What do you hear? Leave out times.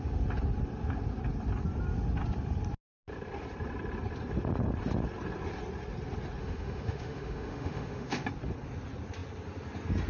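Alpine coaster cart running down its track.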